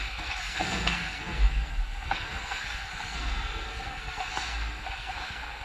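Ice hockey play: skate blades scraping and hissing on the ice, with several short clacks and knocks of sticks and puck, over a steady low rumble of the rink.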